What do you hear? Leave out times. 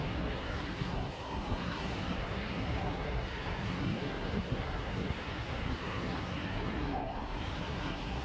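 Freefall wind rushing over a helmet camera's microphone, a loud steady roar.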